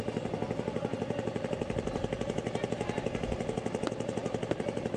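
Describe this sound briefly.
A small engine running steadily with a rapid, even beat.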